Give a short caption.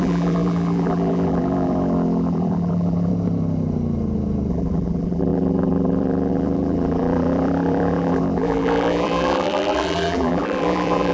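2006 Honda VFR800 Interceptor's V4 engine through a Two Brothers Racing exhaust, revs falling and rising in long swings through the bends, broken by a few quick gear changes.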